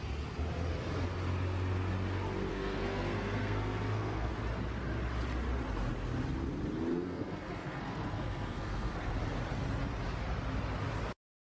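Street traffic: a motor vehicle's engine running close by, a steady low hum under a wash of road noise. It cuts off suddenly near the end.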